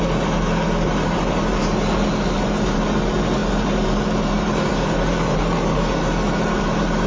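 Steady mechanical hum with an even hiss behind it, unchanging throughout.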